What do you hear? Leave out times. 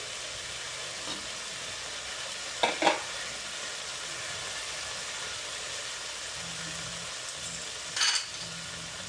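Oil and browned beef crust sizzling steadily in an aluminium wok, with a few sharp clicks of metal tongs on the metal.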